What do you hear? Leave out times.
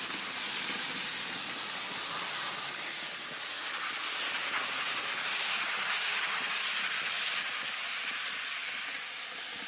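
N-gauge model trains, a Kintetsu 23000 series Ise-Shima Liner and an 80000 series Hinotori, running on curved plastic track: a steady rolling rattle and hiss of wheels and motors.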